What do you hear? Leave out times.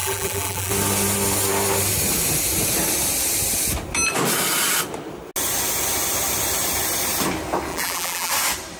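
High-speed CNC metal circular saw machine running and sawing a steel bar: a steady hiss over a low electrical hum.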